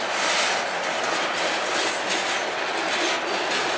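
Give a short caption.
Freight cars, covered hoppers and tank cars, rolling past slowly under a track-work slow order, with steel wheels clicking and knocking over the rail.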